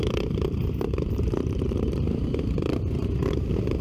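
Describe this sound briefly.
Honda Tornado trail motorcycle's single-cylinder four-stroke engine running under load on a rough dirt trail, with frequent clattering knocks from the bike over the ground.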